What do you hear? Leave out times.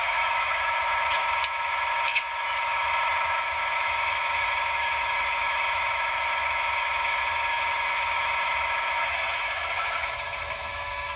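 H0 model electric locomotive's sound decoder playing its running sound through the model's small speaker.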